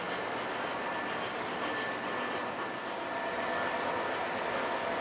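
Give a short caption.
O scale model trains running on the layout: wheels rolling over the track with a steady whine and a few steady high tones.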